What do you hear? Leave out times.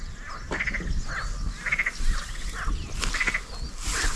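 Animal calls outdoors.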